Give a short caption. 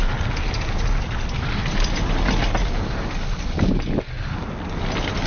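Wind buffeting the GoPro's microphone over the rumble of mountain bike tyres on a dirt and gravel trail at speed, with scattered clicks and rattles from the bike.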